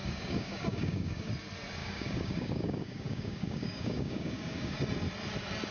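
3DR Solo quadcopter's four propellers and motors buzzing steadily as it hovers about a metre above the ground.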